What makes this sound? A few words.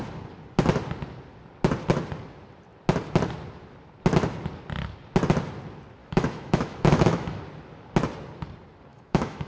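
fireworks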